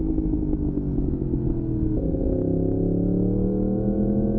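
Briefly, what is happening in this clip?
2016 Yamaha R1's crossplane inline-four running through Graves carbon-fibre slip-on exhausts under way.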